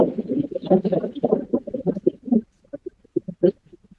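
Audience applause, faint and broken up by video-call audio processing into choppy fragments. It thins out over about three and a half seconds and stops.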